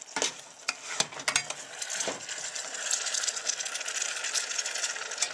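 Mince sizzling as it fries in a metal saucepan while a spoon stirs it, clicking and scraping against the pan. The sizzle grows louder from about two seconds in.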